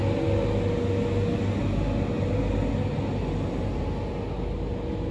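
Diesel locomotive 4201, a 42 class, running with a loud, steady drone and a low hum from its engine close by.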